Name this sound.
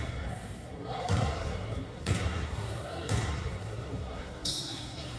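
basketball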